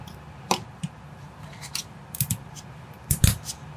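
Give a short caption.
Plastic LEGO-compatible bricks clicking and snapping together as small parts are pressed on by hand, in irregular clicks with a few sharper snaps.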